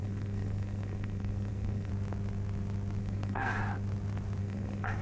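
Steady low hum of an old film soundtrack. About three and a half seconds in there is one short, breathy sigh, and a faint click near the end.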